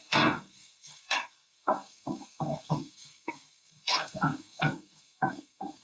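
Wooden spatula stirring diced sweet potatoes around a nonstick skillet, a short scraping stroke about two to three times a second.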